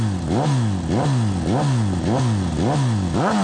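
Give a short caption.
Suzuki GSX-R1000's inline-four engine free-revving through a Racefit exhaust with its baffle fitted: a series of quick throttle blips, each pitch rising and dropping sharply.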